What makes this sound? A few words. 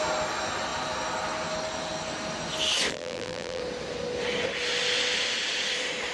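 dust extractor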